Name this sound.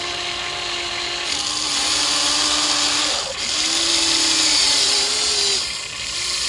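toy motor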